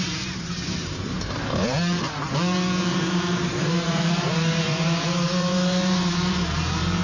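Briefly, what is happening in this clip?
A pack of mini dirt bikes at a race start. Their small engines are first held at steady revs.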